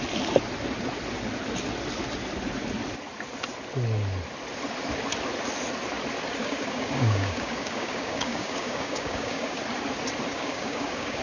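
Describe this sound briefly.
Hot oil sizzling in a wok as pieces fry and are lifted out with a metal ladle, over the steady rushing of a stream.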